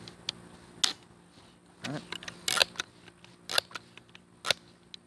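Crosman 1377 multi-pump air pistol being pumped up for a three-pump shot: a few sharp mechanical clicks and clacks of the pump lever being swung open and shut, spaced about a second apart.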